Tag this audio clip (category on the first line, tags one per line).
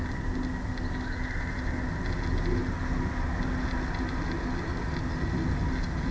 Soundscapes > Nature
nature
weather-data
phenological-recording
modified-soundscape
alice-holt-forest
natural-soundscape
data-to-sound
field-recording
sound-installation
raspberry-pi
Dendrophone
artistic-intervention
soundscape